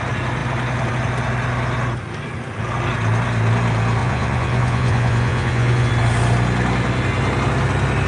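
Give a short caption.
Heavy diesel semi-truck engine pulling steadily, heard from inside the cab.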